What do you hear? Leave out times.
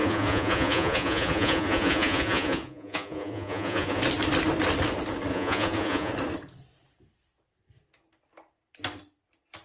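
Bosch kitchen machine's blender jug running loud, blending raw chicken pieces and ice into a meatball paste.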